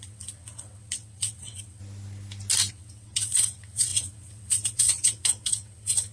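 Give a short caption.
Plastic and metal clicks and rattles of an Intel stock CPU cooler being handled and taken apart by hand: its plastic push-pin clips, fan frame and aluminium heatsink knock together.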